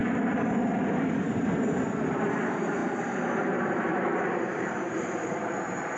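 Jet engines of a seven-aircraft formation of Aermacchi MB-339 jet trainers passing overhead: a steady rushing jet noise with a thin high whine, slowly fading.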